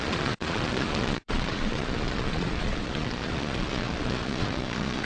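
Audience applauding steadily with sustained clapping. The sound cuts out briefly twice, about a half and one and a half seconds in.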